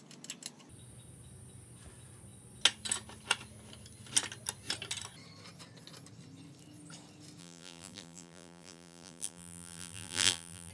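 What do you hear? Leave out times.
Steel spanners clinking, tapping and scraping on the rusted nuts and bolts of an old bicycle's brake caliper and handlebar stem as they are loosened, in scattered sharp metallic clicks and knocks.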